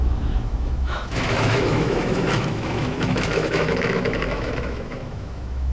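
A steady low rumble, with a dense crackling rustle that starts about half a second in and dies away about four and a half seconds in.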